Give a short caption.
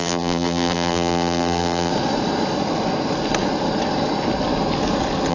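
Vegetables sizzling in olive oil in a pot on a camp stove while being stirred with a spatula.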